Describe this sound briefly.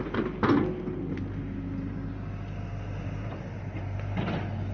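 John Deere 60G compact excavator's diesel engine running under hydraulic load.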